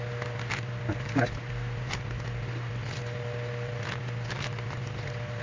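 Plastic shipping bag crinkling a few times as it is handled, over a steady low hum.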